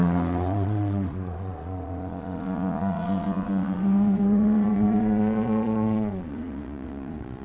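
A Desert Aircraft DA-120 twin-cylinder two-stroke gas engine with a canister exhaust and a Falcon propeller drives an RC aerobatic plane in flight, droning steadily. Its pitch dips and recovers early on, holds level, then drops sharply about six seconds in, and the sound fades as the plane moves off.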